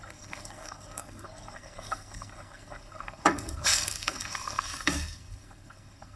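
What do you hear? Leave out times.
Stainless steel pot of potato-mince curry with water simmering, bubbling softly, broken by kitchen handling noises.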